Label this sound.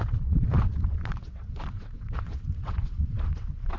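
footsteps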